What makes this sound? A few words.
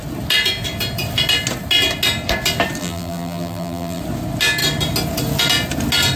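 egg whisking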